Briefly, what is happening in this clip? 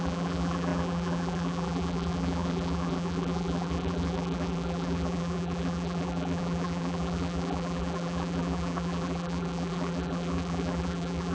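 Cessna 150's Continental O-200 four-cylinder engine and propeller droning steadily in cruise flight, heard from inside the cabin as a loud, even low hum with airflow noise over it.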